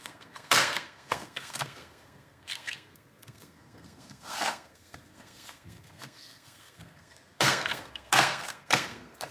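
Plastic retaining clips of an Acer Aspire Vero laptop's recycled-plastic bottom cover snapping loose as a thin guitar pick pries the cover off. A few single sharp snaps come in the first half, then a quick run of several snaps near the end as the cover comes free.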